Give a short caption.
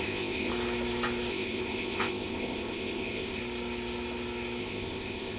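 Steady low mains hum from a just-switched-on GE 212 vacuum-tube radio, its tubes lit and no station coming through, over a faint hiss.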